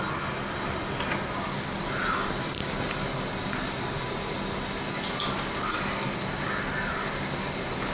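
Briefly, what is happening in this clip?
Steady hiss from a Wilesco D10 toy steam engine's fuel-tablet-fired boiler as its water comes to the boil with the valve closed and pressure building, with faint squeaks and a few sharp clicks.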